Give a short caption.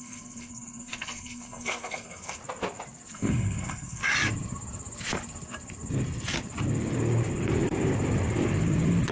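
Cleaver blade chopping down onto a cutting board while slicing a red onion.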